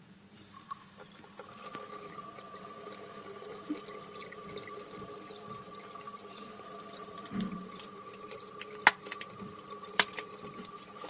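Water running and dripping over a steady tone that starts about half a second in, with scattered small ticks. Two sharp, loud clicks come near the end, about a second apart.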